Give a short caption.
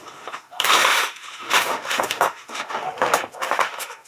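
Rummaging through a plastic tray of loose metal clock parts: metal pieces clinking and rattling against each other and the plastic, in repeated bursts of clatter.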